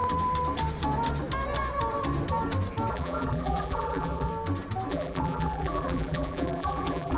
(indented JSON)
{
  "title": "Old Town Square, Praha, Czechia - (96 BI) Jazz band",
  "date": "2017-01-29 11:50:00",
  "description": "Binaural recording of a jazz band on an Old Town square.\nRecorded with Soundman OKM + Zoom H2n",
  "latitude": "50.09",
  "longitude": "14.42",
  "altitude": "204",
  "timezone": "Europe/Prague"
}